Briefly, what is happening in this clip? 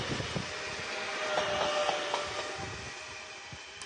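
SNCF double-deck electric regional train running past close by: a rumble with clicks from the wheels over the rail joints and a faint whine, fading as it draws away.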